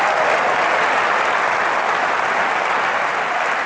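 Large audience applauding, a dense even clapping that slowly eases off.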